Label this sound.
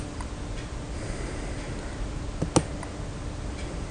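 computer mouse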